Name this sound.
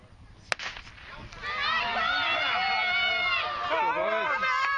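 starting pistol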